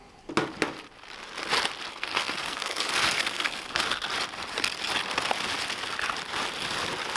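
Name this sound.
plastic bag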